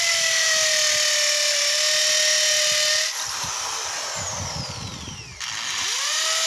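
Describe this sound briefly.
Corded electric drill boring holes into a concrete floor for plastic wall plugs.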